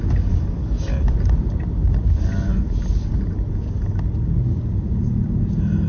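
Road and tyre rumble inside the cabin of a Tesla electric car while it is driving. A low steady hum joins near the end.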